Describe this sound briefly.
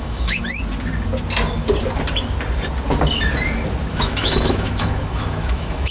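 Caged canaries fluttering their wings.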